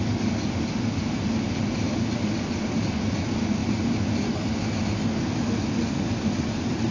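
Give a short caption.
Steady low drone inside the passenger cabin of an Airbus A380 in flight: engine and airflow noise at an even level.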